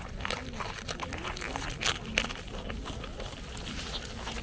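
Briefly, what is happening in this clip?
Capybara chewing a crisp cabbage leaf close up, with irregular crunching bites.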